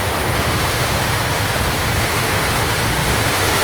淡水區崁頂里, New Taipei City - at the seaside
at the seaside, Sound waves, Aircraft flying through
Zoom H2n MS+XY
Tamsui District, New Taipei City, Taiwan, 5 April 2016, ~17:00